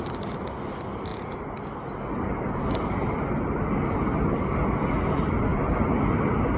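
Steady low rumble of distant vehicle noise outdoors, growing gradually louder from about one and a half seconds in.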